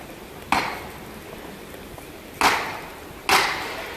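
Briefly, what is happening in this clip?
Sledgehammer driving a stake into the ground.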